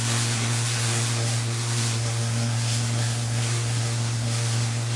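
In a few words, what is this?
boat engine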